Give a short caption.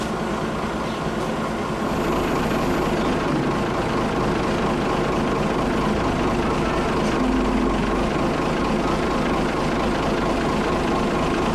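Mobile crane's diesel engine and hydraulics running steadily while it holds a bell on its hook line, a constant drone with a steady whine and a low rumble that swells now and then.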